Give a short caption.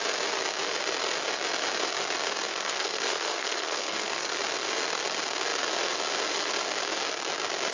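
Nico Inferno Mega fountain, a ground firework fountain, hissing steadily as it sprays sparks.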